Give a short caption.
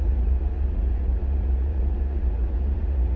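A car's engine idling while stopped in traffic, heard from inside the cabin as a steady deep rumble with a faint even hum.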